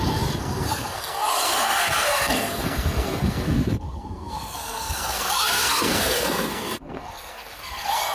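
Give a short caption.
Sur-Ron electric dirt bike motors whining, the pitch rising and falling with the throttle as riders ride and jump, with surges of rushing noise.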